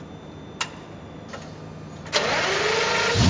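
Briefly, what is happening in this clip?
Lamborghini Murciélago LP670-4 SV's V12 through an iPE Innotech exhaust starting up.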